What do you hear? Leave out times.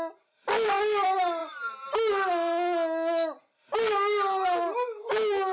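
Basset hound howling, a string of about eight long howls, each starting high and sliding down in pitch, with short breaks between them.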